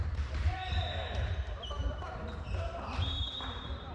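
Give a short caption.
Indoor volleyball game: the ball being hit and bouncing off the floor with frequent sharp knocks, sneakers squeaking briefly on the wooden court, and players calling out, all echoing in a large sports hall.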